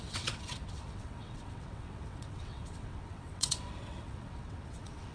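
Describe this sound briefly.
Marker and clear plastic ruler handled on paper over a wooden table: a few sharp taps and clicks and short scratchy strokes.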